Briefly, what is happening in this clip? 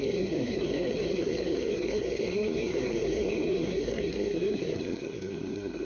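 Triumph Tiger 1200's three-cylinder engine running at low speed, its revs falling and rising several times.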